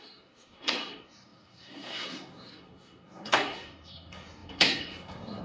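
About five short scuffs and knocks, roughly a second apart, from a person climbing out of an open Willys Jeep and stepping on a concrete shop floor. A faint low hum comes in about halfway through.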